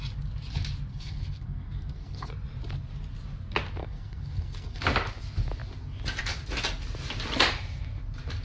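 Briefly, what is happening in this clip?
Rustling and clatter of toiletries and packing pouches being handled and taken out of a suitcase, with several sharp knocks as things are set down on a wooden counter, over a steady low hum.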